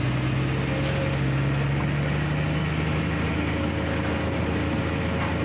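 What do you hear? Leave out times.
Hydraulic excavator's diesel engine revving up in three long swells as the arm lifts boulders into a dump truck, over the steady idle of the truck's diesel engine.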